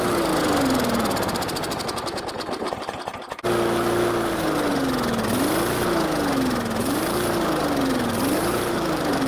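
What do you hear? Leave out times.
Briggs & Stratton lawn mower engine running on straight rubbing alcohol, its speed wandering up and down.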